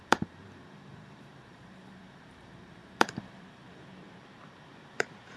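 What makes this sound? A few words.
clicks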